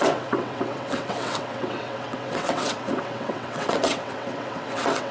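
Chef's knife chopping raw jicama into cubes on a plastic cutting board: unevenly spaced knocks of the blade cutting through and striking the board.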